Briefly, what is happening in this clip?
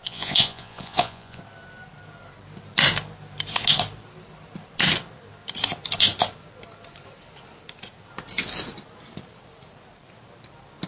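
Spring-loaded desoldering pump (solder sucker) clearing solder from circuit-board pads.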